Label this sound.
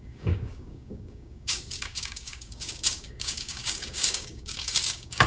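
aluminium foil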